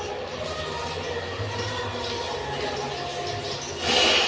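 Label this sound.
nose blowing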